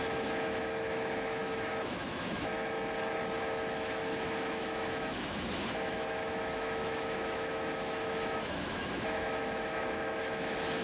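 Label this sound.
wayside horn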